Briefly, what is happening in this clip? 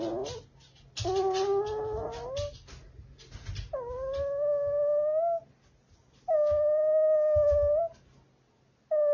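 A gravely ill puppy crying over and over.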